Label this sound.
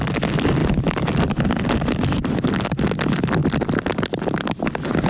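plastic bag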